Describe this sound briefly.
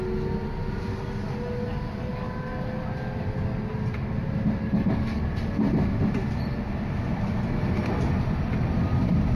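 Electric commuter train accelerating away from a station, heard through an open window: the traction motors' whine rises steadily in pitch over the rumble of wheels on rail.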